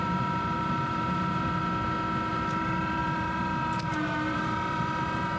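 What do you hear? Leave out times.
Monarch 10EE lathe's motor-generator drive running with a steady whine of several tones over a low rumble.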